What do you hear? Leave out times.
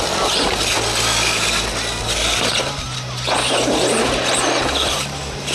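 Electric RC monster truck's motor whining as it revs up and down, with scattered knocks and clatter as the truck lands and bounces.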